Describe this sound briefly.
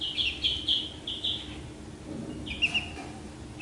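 Ducklings peeping: scattered short high peeps.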